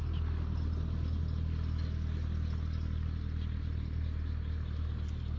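A steady, low engine drone that holds an even pitch and level throughout.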